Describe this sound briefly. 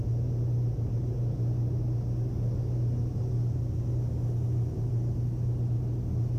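Automotive paint spray booth's ventilation fans running with a steady low hum.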